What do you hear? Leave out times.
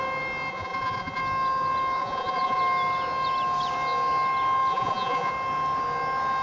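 Distant outdoor warning sirens, Federal Signal 2001s and Eclipse 8s, sounding a steady tone together at several slightly different pitches during a monthly test. The siren on the close pole stays silent: it failed to activate.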